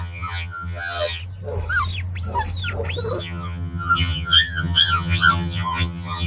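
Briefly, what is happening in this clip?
Six-week-old American Staffordshire Terrier (Amstaff) puppies whining and yelping in a quick series of short, high-pitched cries that rise and fall. A steady low hum runs underneath.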